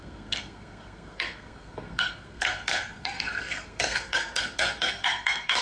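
Metal spoon scraping and knocking against a ceramic bowl as thick blended rice paste is spooned out of it: a few scattered clicks at first, then quick regular strokes about four a second from about four seconds in.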